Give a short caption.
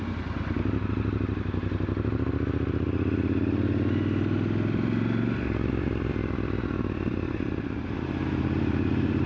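Triumph Scrambler 1200 XC's 1200 cc parallel-twin engine running as the bike is ridden, its pitch rising and falling with throttle and gear changes.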